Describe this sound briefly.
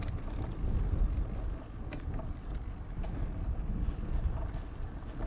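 Bicycle riding over a gravel dirt track: wind buffeting the microphone and tyres crunching on loose gravel, with frequent clicks and rattles.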